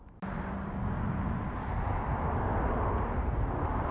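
Mountain bike riding downhill: wind rushing over a helmet camera's microphone with rumbling tyre noise, starting suddenly about half a second in and running on steady and loud.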